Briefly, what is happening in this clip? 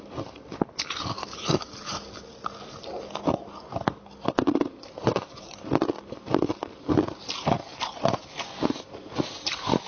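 Close-miked crunching and chewing of freezer frost and ice, with many sharp crunches in quick succession. Now and then comes a hissing rustle of a gloved hand scooping through the packed frost.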